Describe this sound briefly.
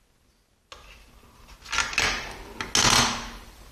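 Plastic balls rolling and clattering through a plastic building-block marble run: five separate runs, each a rattle of rolling with sharp clicks as the balls drop and knock against the chute pieces.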